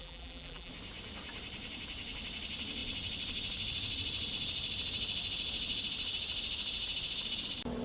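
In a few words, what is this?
insects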